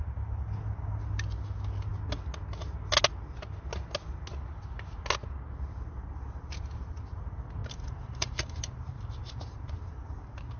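Scattered small clicks and taps of makeup containers and tools being handled close to the microphone, the sharpest a double click about three seconds in, over a steady low rumble.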